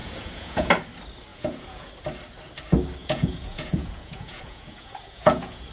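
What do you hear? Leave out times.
A cleaver chopping chillies on a thick round wooden chopping board.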